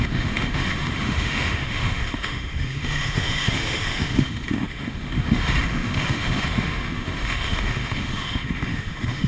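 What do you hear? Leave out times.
Skis scraping and hissing over packed snow through a run of turns.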